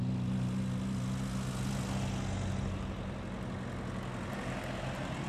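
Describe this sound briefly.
Modern Mini hatchbacks driving slowly past one after another, their engines running at low revs and getting louder as each car nears.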